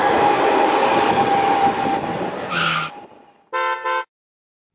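A Shanghai maglev train rushes past with an even whooshing noise and a steady thin whine, cutting off after about three seconds. About a second later come two quick horn toots.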